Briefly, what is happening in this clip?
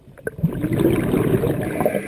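A scuba diver breathing through a regulator underwater: a quieter hiss on each inhale.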